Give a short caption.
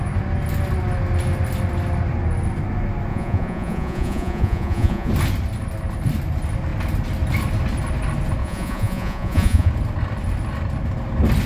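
Scania K320UA articulated bus with its DC09 five-cylinder diesel, heard from on board.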